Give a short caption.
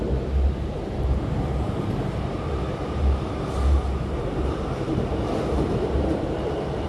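RER A suburban train running along the track, heard from inside the carriage.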